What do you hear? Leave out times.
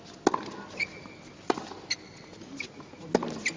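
Tennis rally on a hard court.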